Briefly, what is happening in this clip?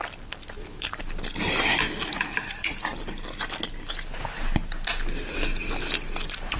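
A person eating close to the microphone: wet chewing, with sharp mouth smacks and clicks scattered throughout.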